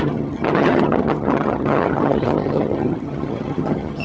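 Wind buffeting the microphone of a handheld phone camera in irregular gusts, a loud rumbling rush.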